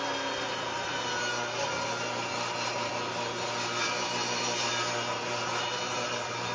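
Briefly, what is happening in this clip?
Table saw ripping a 2x6 board lengthwise: the motor runs steadily while the blade cuts through the wood, its whine wavering in pitch as the feed varies.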